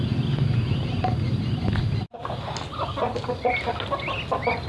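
A flock of chickens clucking in many short, overlapping calls, starting abruptly after a brief dropout a little over two seconds in; before that only a steady low rumble.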